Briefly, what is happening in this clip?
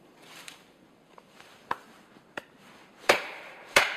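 Russian-pattern axe chopping branches off a fallen spruce: a series of sharp chops at uneven intervals.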